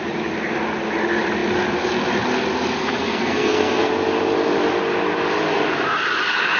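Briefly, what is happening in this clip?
Racing kart engines at high revs as a pack laps the circuit.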